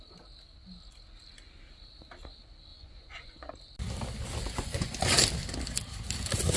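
Crickets chirring steadily in the background, with a few soft clicks. About three and a half seconds in, loud close-up rustling and crackling starts suddenly and runs on.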